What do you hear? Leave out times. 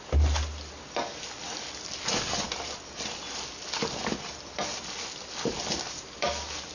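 Wooden spoon stirring moist cornbread dressing in a stainless steel mixing bowl, with irregular knocks and scrapes of the spoon against the bowl.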